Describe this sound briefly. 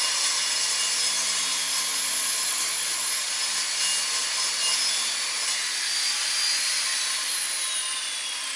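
Angle grinder with a cutting disc running and cutting into ceramic wall tile, a steady high whine over a grinding rasp.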